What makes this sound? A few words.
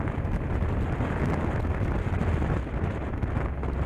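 motorcycle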